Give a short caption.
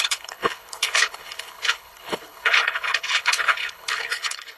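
Small metal pipe fittings and plastic tubing being handled and pushed together.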